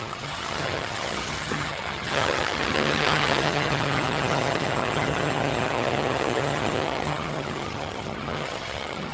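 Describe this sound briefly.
Water rushing and splashing along the hull of a Sunfish sailboat as it sails fast through choppy waves, with wind buffeting the microphone.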